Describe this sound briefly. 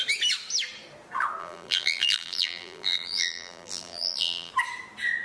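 White-rumped shama singing: a varied, continuous stream of clear whistles, fast trills and chattering notes in short phrases, with two long, dense trilling passages.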